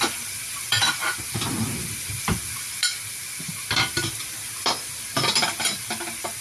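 Diced green pepper frying in oil in a pan: a steady sizzle with scattered sharp crackles and pops.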